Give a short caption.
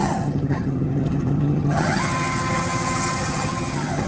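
An engine runs steadily throughout.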